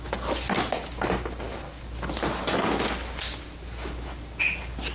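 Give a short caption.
Rope being pulled and handled: a few soft swishes as it is drawn through, with scattered light clicks and taps.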